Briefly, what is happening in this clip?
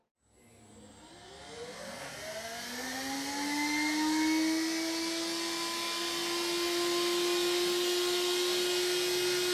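MECO cordless handheld vacuum motor spinning up.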